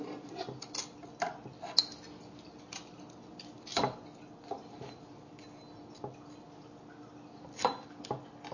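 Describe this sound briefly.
Scattered clicks and knocks of metal tongs and a kitchen knife against a steak and a wooden cutting board as the steak is handled and sliced, over a faint steady hum.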